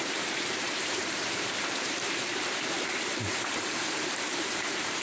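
Heavy rain falling steadily on muddy ground and trees, a continuous even hiss of rain.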